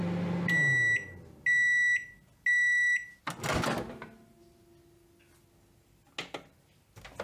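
Microwave oven finishing its cycle: the running hum winds down about half a second in, then three beeps sound about a second apart to signal the time is up, and the door clunks open. Two short clicks come near the end.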